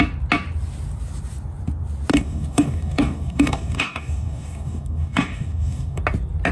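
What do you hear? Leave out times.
Hammer tapping a metal block against a crankshaft oil seal to drive it evenly into its cast-iron housing on a John Deere diesel engine block. The sharp metal taps come in short runs of two to five, with pauses while the block is moved around the seal.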